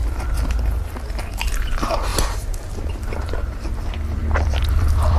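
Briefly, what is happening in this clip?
A man slurping up and chewing mouthfuls of sauced Samyang spicy black bean noodles: wet slurps and mouth clicks.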